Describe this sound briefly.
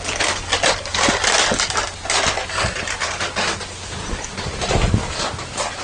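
Cardboard cereal box rustling, scraping and bumping irregularly as a black Labrador moves with its head stuck inside it, with a couple of heavier bumps late on.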